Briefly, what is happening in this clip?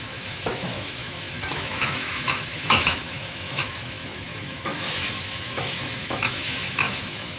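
Chicken and potato pieces sizzling in a ceramic-coated frying pan as a wooden spatula stirs them, with scattered scrapes and knocks of the spatula against the pan.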